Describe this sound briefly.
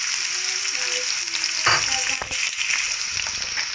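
Sliced onions sizzling steadily in hot oil in a karahi, just after going into the pan.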